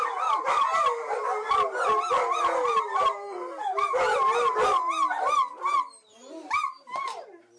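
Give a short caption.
Several dogs howling together in a warbling chorus, their pitches wavering up and down.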